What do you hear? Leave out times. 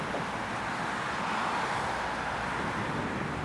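Motorboat running at speed across open water: a steady engine drone mixed with the rush of its wake.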